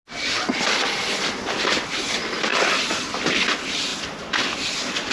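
Climbing rope being handled and pulled through the hands, with a soft rustle and a sharp click or knock about once a second.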